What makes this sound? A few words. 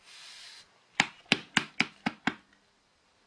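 rubber stamp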